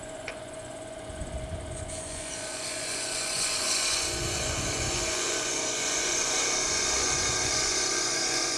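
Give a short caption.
Wood lathe spinning a small wooden workpiece while a turning tool cuts it, a steady hiss of shavings over a constant hum.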